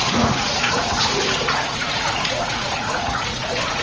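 Strings of hanging scallop shells clattering against one another as a hand brushes through them: a dense, steady run of many small clicks and rustles.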